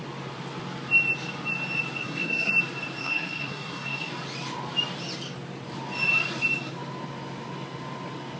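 Radio-controlled semi truck with a loaded lowboy trailer driving: a steady low hum with a thin high-pitched squeal that comes and goes between about a half and six and a half seconds in.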